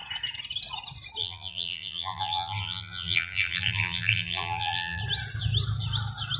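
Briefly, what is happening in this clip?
Many small birds chirping and calling.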